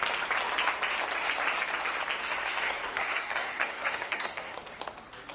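Audience applauding, many hands clapping at once. It starts suddenly and dies away gradually over about five seconds.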